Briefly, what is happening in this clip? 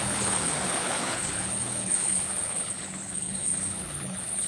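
Turbocharged Toyota 5VZ-FE 3.4 L V6 in a 4Runner revving up and down while it pushes through mud and water.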